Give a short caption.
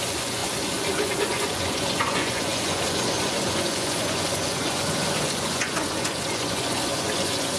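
Chicken pieces deep-frying in hot oil in a large iron kadai: a steady sizzle with small pops scattered through it, the oil stirred with a perforated ladle.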